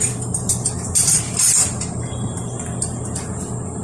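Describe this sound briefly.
Egg and meat slices frying in a ceramic nonstick pan.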